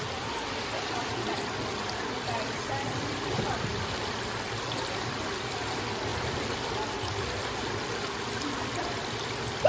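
Indoor swimming-pool hall ambience: a steady wash of water and air noise with faint murmuring voices. Near the end, loud high-pitched whooping cheers break out.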